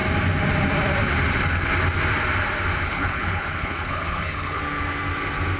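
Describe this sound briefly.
Dirt bike engine pulling hard at speed, its pitch climbing through each gear and dropping at each shift, under heavy wind rumble on the microphone.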